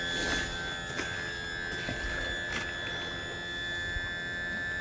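Electric power trim/tilt motor of a Mercury outboard whining steadily as it lowers the outboard's lower unit, so that lake water trapped inside can drain out.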